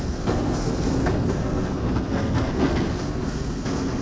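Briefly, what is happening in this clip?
Train running on the rails: a heavy, steady low rumble with scattered sharp clicks.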